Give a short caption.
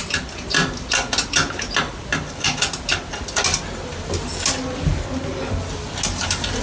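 Irregular light clicks and ticks of a metal claw grabber knocking and scraping in a porcelain toilet's drain opening as it works at an object lodged sideways in the drain.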